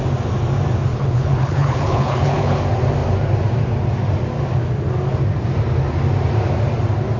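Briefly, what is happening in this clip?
Pack of dirt late model race cars running laps on a dirt oval, their V8 engines loud and continuous.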